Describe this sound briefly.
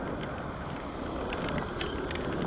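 Wind rushing over the microphone and wet-road hiss from an electric scooter riding through heavy rain, with scattered sharp ticks of raindrops striking the camera.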